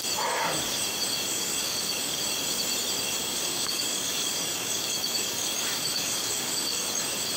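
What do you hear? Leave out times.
Night chorus of crickets, a steady high chirring with a fast pulsing texture.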